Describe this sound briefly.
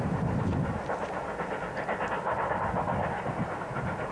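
Narrow-gauge steam freight train working up a 4 percent grade.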